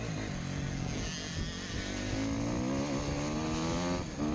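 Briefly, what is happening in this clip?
KTM dirt bike engine under way, the revs rising and falling again and again as the throttle is worked, heard from the rider's helmet.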